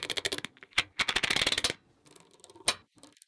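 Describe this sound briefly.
Magnetic balls clicking as strips of them are snapped onto a panel of balls: a rapid, irregular run of sharp clicks.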